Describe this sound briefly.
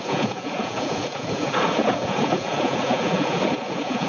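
Wind rushing over the microphone of a bike-mounted camera on a road bike at speed, a rough noise that rises and falls, with a few brief lulls.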